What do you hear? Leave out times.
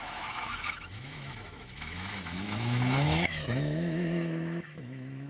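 Several competition cars driven hard one after another, engines revving up and dropping back through gear changes and lifts.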